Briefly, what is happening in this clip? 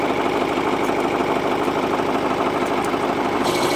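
John Deere 2355 tractor's diesel engine idling steadily, with a few faint metallic clinks of steel tire chain links being handled.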